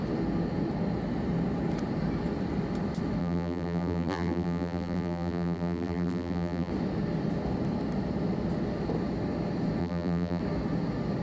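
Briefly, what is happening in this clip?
Steady cabin drone inside an Airbus A321 on the ground, its engines running at low taxi power, a constant low hum that doesn't change.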